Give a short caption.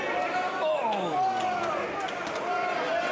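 Hubbub of a busy sports hall: many overlapping voices of spectators and coaches calling out.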